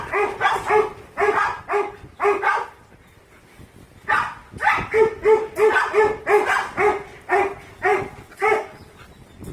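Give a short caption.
A young dog barking during rough play-wrestling with another dog.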